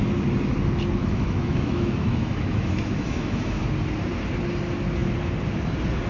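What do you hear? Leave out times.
Steady city street traffic: cars and motorcycles passing with a continuous engine and tyre hum.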